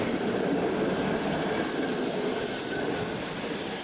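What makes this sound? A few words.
train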